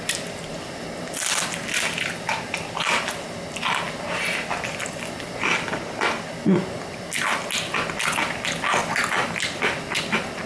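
Crunching and chewing of a crisp cracker topped with mashed avocado, close to the microphone: irregular sharp crunches that come in clusters.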